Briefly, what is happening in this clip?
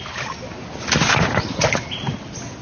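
Leaves and undergrowth rustling as they are pushed aside by hand, with scattered sharp snaps and clicks.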